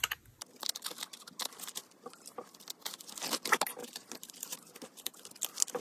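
Photocards being slid into plastic binder pocket pages: faint crinkling and rustling of the plastic with many light clicks and taps.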